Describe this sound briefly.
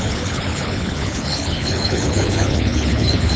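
Steady low rumble of street background noise, with no distinct events.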